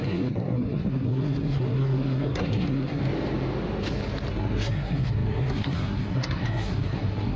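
Boat engine running steadily with a low drone, under a constant rush of wind and water, with a few sharp knocks.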